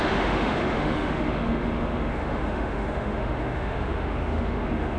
berlin, littenstr. - diffuse sound field in courtyard
diffuse sound field: echoes and reflections of the nearby christmas market fun fair. a helicopter appears at the end, maybe a sign for the increased security measures against terroristic threads this year...
Berlin, Deutschland, 5 December 2010, ~21:00